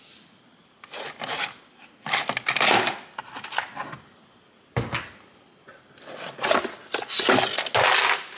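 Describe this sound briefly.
Plastic supplement bottles being opened and handled: crinkling and rustling plastic in several bursts.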